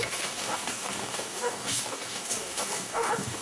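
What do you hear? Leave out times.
Newborn golden retriever puppies giving short, high squeaks and whimpers.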